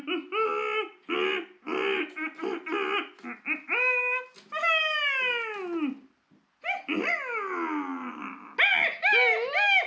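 A person laughing in quick repeated bursts, then two long falling vocal cries with a short break between them, and a wavering voice near the end.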